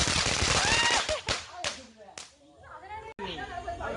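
A poothiri (flowerpot firework fountain) hissing loudly as it sprays sparks for about the first second, then dying away into a few sharp crackling pops.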